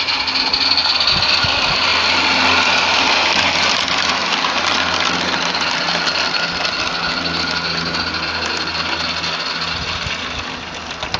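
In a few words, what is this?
model train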